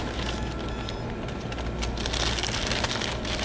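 Brown paper takeout bag crinkling and rustling as it is handled and pulled open, the crackling denser and louder from about one and a half seconds in.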